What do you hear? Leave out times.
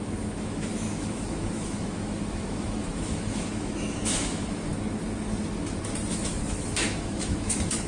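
Steady low rumble of commercial kitchen ventilation and equipment.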